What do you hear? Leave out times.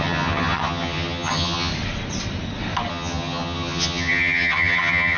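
Plastic potentiometer knobs being pressed onto a mixing console's control shafts, making scattered light clicks over a steady background hiss.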